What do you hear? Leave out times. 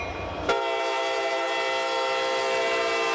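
Norfolk Southern diesel freight locomotive's multi-chime air horn.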